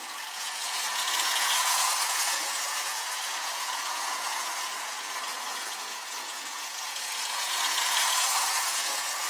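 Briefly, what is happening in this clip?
Postwar Marx Canadian Pacific toy locomotive with its tender, freshly serviced and lubricated, running around tinplate track: a steady motor whir and clatter of wheels on the rails.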